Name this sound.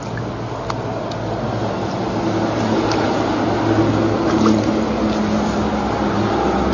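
motor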